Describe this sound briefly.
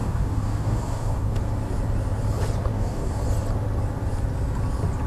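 Electric trolling motor running with a steady low hum.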